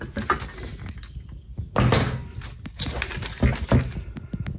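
Handling noise from a Range Rover L322 air suspension compressor assembly being worked on: metal parts and its bracket rattling and scraping, with several sharp knocks about two seconds in and again a second or two later.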